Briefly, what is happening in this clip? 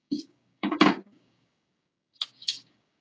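Paper rustling and small objects being handled and set down on a desk, in short irregular bursts with a few light clicks.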